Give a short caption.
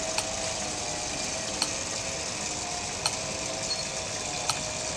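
Water trickling steadily through the pond and small water wheel of a moving nativity display.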